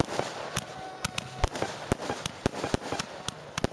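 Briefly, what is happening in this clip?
Professional fireworks display, with rising comets and shells fired and bursting in quick succession: a dense, unbroken string of bangs.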